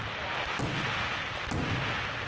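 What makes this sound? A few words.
fireworks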